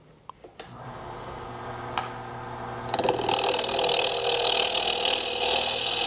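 A couple of clicks, then a mini wood lathe's motor starting and running up with a steady hum. From about three seconds in, a small bowl gouge cuts into the spinning green apple wood with a loud, steady shearing hiss over the motor.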